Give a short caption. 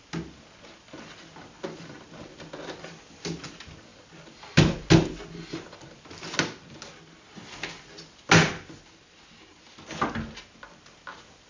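Irregular knocks and thumps of particleboard furniture panels as a desktop is pressed and knocked into place on its pedestals.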